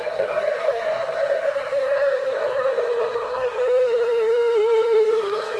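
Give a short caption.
Outdoor tornado warning siren wailing, sounding a tornado warning.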